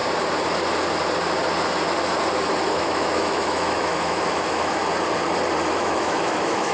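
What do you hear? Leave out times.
Doosan DX380LC crawler excavator's diesel engine working beside a running Terex Finlay J-1170 jaw crusher.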